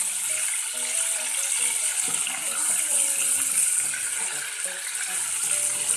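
Butter melting and sizzling in a stainless steel saucepan over a gas burner, a steady high hiss, while a spoon stirs it; a spoon clicks once against the pot right at the start.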